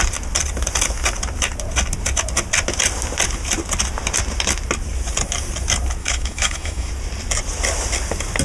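An antler pick digging a small pit in stony soil: irregular sharp clicks and scrapes, several a second, as the tine strikes and levers out earth and small stones.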